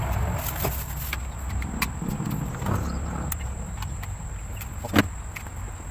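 Equipment being handled: a few knocks and two sharp clicks, about two and four and a half seconds in, over a steady low rumble.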